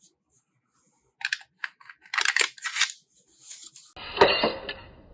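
Hands test-fitting a drilled metal speed ring onto a Godox LED light's mount, a run of scrapes, rattles and clicks of metal on plastic. About four seconds in, a steady noise starts suddenly under a few more sharp clicks.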